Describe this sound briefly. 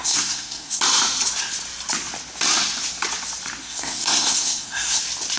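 Tennis balls struck by rackets and bouncing on an indoor hard court during a doubles rally.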